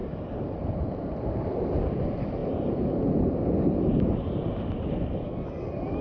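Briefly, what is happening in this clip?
Loud, steady rush of whitewater as a creek kayak runs a steep boulder rapid, heard from the paddler's seat.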